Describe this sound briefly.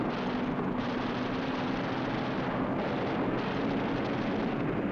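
Propeller aircraft engines in a steady drone, a hum that rises slowly in pitch under a dense rushing noise, on a 1940s optical film soundtrack.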